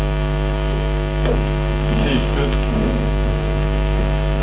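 Steady electrical mains hum with a buzzing stack of even overtones.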